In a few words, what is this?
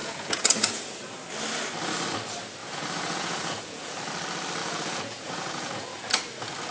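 sewing machine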